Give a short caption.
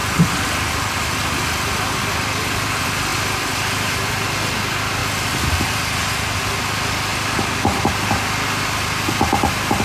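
Steady outdoor background noise.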